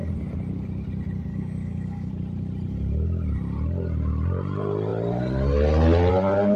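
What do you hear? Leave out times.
Yamaha MT-09 motorcycle's inline three-cylinder engine under way, running at low revs while cruising.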